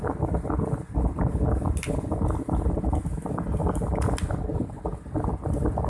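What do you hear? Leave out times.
Small plastic toys being handled and clicked together, with close rustling handling noise.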